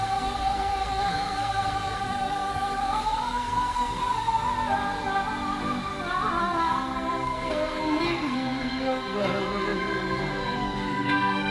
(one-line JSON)
{"title": "大台中環保市場, Beitun Dist., Taichung City - Flea market", "date": "2017-03-22 09:26:00", "description": "Walking through the Flea market", "latitude": "24.16", "longitude": "120.70", "altitude": "112", "timezone": "Asia/Taipei"}